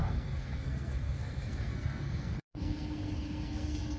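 Low, steady rumble of a vehicle engine running as it moves slowly. The sound cuts out for a moment about two-thirds of the way in, and when it returns a steady hum runs under the rumble.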